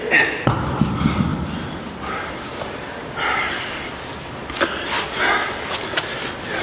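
A man lets out a strained grunt, then a dumbbell is dropped about half a second in, landing with a sharp hit and a few heavy thuds. Hard, gasping breaths follow, about one a second, as he recovers from a set taken to failure.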